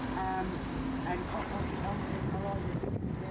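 A woman speaking in short phrases outdoors, over a steady low rumble of road traffic.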